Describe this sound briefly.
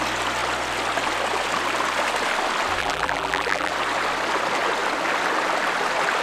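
Small, shallow mountain stream running steadily over stones.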